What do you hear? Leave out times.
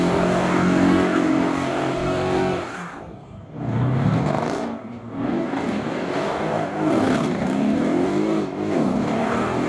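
Car engine revved hard.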